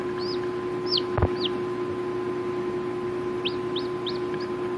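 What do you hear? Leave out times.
Newly hatching chick peeping from inside its pipped egg.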